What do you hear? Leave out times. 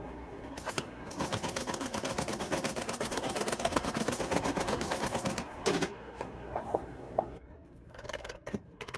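Walnuts, macadamias and pecans being chopped in a small kitchen chopper: a fast, even rattle of nut pieces against the chopper bowl.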